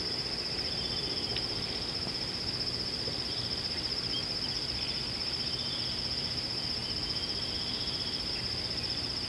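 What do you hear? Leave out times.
Insect chorus keeping up one steady high-pitched drone, with a few faint bird chirps now and then.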